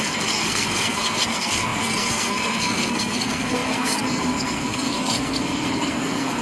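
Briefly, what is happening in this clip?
Heavy diesel engines of a Caterpillar bulldozer and a MAZ truck running steadily during a cable tow.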